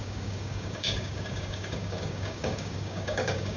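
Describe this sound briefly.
Budgie's beak tapping and nibbling at a wooden ladder and its pegs.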